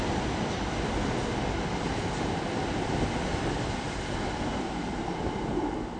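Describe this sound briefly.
SEPTA Silverliner IV electric commuter train passing close by.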